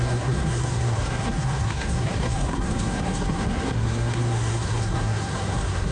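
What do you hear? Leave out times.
1989 Toyota Celica GT4 rally car driven hard on a special stage, heard from inside the cabin: its turbocharged four-cylinder engine note climbs and drops again and again through gear changes and lifts, under loud, constant tyre and road noise.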